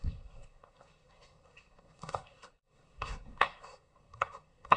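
A knife chopping green beans on a wooden cutting board: irregular knocks of the blade striking the board. They are sparse at first and come every half second or so from about two seconds in.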